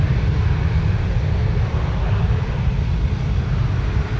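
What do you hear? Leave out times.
Embraer E195-E2 jet airliner taking off, its two geared turbofan engines at take-off power.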